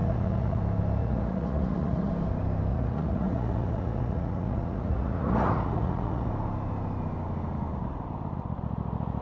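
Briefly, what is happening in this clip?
Aprilia Tuono 660's parallel-twin engine heard from the rider's seat on the move: it revs up, drops in pitch at each gear change.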